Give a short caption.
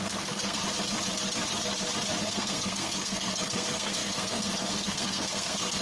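Commercial planetary mixer running, its wire whip beating eggs for sponge cake batter in a stainless steel bowl: a steady motor hum with a hissing whir of the whisk.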